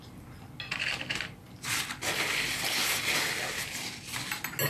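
Dinner-table eating noises: short crackly bursts, then a couple of seconds of steady scraping or rustling noise, and a single sharp click near the end.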